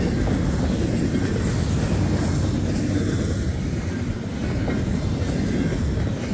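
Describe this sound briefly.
Double-stack intermodal container train passing at speed: a steady rumble of steel wheels on the rails, with the clickety-clack of the well cars' wheels.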